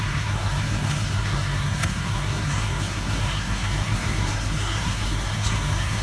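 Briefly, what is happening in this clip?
SAME Frutteto 60 tractor's diesel engine running steadily while it drives a rear-mounted flail mower through the plants.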